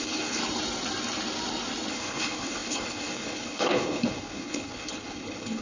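Creamy paneer gravy simmering in a non-stick frying pan with a steady bubbling sizzle. A little past halfway, a glass lid is set down on the pan with a sharp clink, followed by a few lighter ticks.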